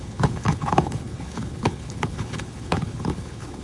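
Standard poodle puppy gnawing a chew bone: faint, irregular crunching clicks of teeth on the bone, about three a second.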